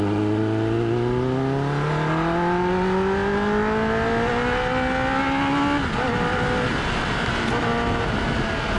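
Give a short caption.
Sport motorcycle engine pulling up through the revs.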